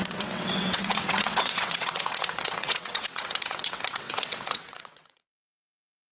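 White doves released by hand and taking off together, their wings clattering in dense, irregular flaps; the sound cuts off suddenly about four and a half seconds in.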